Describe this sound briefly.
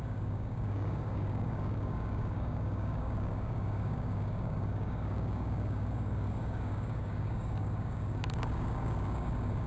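A passenger ferry's engines running steadily under way: a loud, constant low drone with a steady hum, over the wash of water and wind.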